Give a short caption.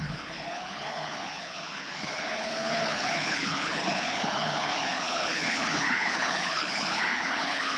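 A 5-inch FPV quadcopter in flight, its brushless motors and propellers whining and gliding up and down in pitch as the throttle changes, over a steady rush of wind.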